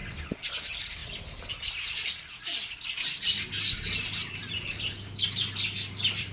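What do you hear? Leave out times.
A flock of budgerigars chattering and squawking without pause.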